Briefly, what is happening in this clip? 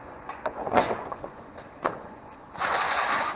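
Scattered knocks and clatter of items being handled.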